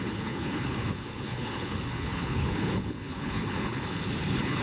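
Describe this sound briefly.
Boeing 767 freighter's twin turbofan engines at takeoff thrust on the takeoff roll.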